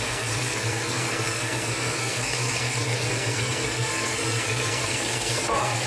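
Steady bubbling and hissing of food cooking on a gas stove: chicken and potatoes simmering in their juices in a large aluminium pot, beside a pot of water at the boil. A short knock about five and a half seconds in.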